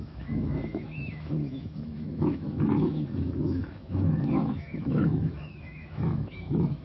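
Flat-coated retrievers play-growling while they wrestle, a run of short low growls one after another.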